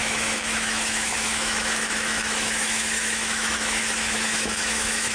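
Broccoli, onion and freshly added carrots stir-frying in a hot wok, sizzling steadily. A steady low hum runs underneath.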